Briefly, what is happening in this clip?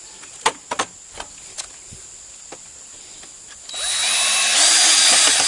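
Cordless drill running in short bursts.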